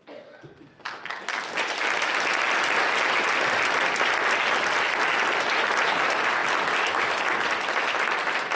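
Audience applause breaking out about a second in and quickly swelling to a loud, steady clatter of many hands clapping.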